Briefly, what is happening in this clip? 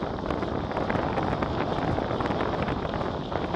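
Wind rushing over the microphone and the rattle and tyre noise of a mountain bike riding along a dirt path.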